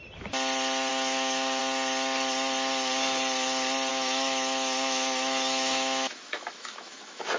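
Corded electric drill running at a steady speed, boring down into the plywood floor. Its motor whine holds one pitch for about six seconds and cuts off abruptly, followed by faint knocks of handling.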